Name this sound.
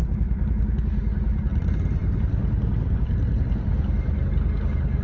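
ATV engine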